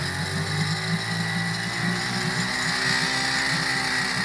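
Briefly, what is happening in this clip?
1965 Johnson 3 hp two-stroke outboard motor running in a test barrel of water, its engine speed rising and easing off a few times.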